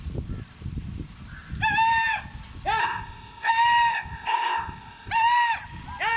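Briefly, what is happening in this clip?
A flock of domestic pigeons taking off in a mass of wingbeats, under a gusty wind rumble on the microphone.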